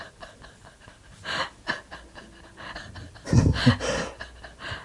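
A man's audible breaths and breathy huffs, the loudest a little past halfway through. Under them are small ticks and rustles of cloth as a needle and thread are pulled through a seam by hand.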